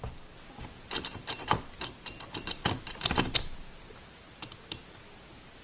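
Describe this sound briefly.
Small metal parts of a model engine kit being handled and fitted: irregular light clicks and clinks of metal pulleys and a hex key against the engine's front.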